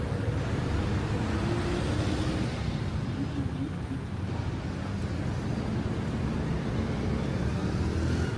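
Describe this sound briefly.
City street traffic: a steady, unbroken din of motorbikes and cars passing on the road.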